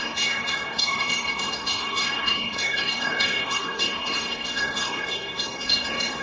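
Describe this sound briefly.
Railroad grade-crossing warning bells ringing rapidly and steadily while a Metra commuter train of bilevel cars rolls through the crossing into the station.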